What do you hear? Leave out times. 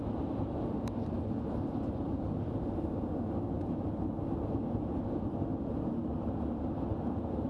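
Steady drone of a car cruising at highway speed, heard inside the cabin: tyre roar on the pavement mixed with engine and wind noise.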